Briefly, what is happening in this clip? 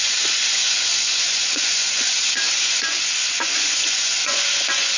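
Chopped chicken sizzling as it is stir-fried in a large metal wok, with a wooden spatula scraping and clicking against the pan many times.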